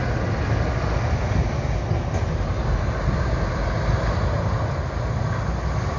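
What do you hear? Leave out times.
Road traffic passing close by: tractors towing trailers, a bus, cars and an articulated lorry, a continuous rumble of engines and tyre noise.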